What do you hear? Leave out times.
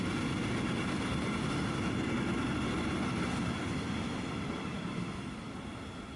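Container freight train rolling past at speed.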